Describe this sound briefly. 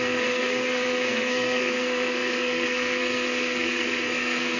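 Electric countertop blender running at one steady speed, blending a thick smoothie of peanuts, banana, egg and milk.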